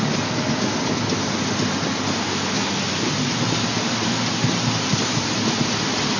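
Car wash water jets spraying onto the car's windshield and body, heard from inside the cabin: a loud, steady, dense hiss that comes on suddenly.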